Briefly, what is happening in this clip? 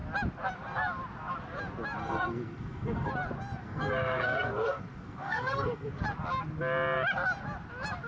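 A flock of geese honking continuously, many calls overlapping.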